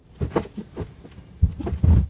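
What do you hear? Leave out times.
A large 500-litre plastic water tank being shoved and handled: a run of irregular knocks and thumps.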